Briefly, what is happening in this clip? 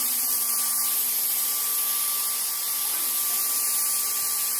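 Handheld electrostatic sprayer running steadily, a constant motor hum under the hiss of disinfectant mist being sprayed.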